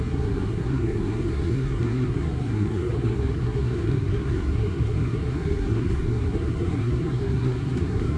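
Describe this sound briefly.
Steady low rumble of flight-deck noise in a Boeing 747-400 on approach.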